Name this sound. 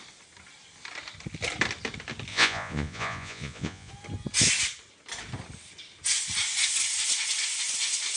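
air compressor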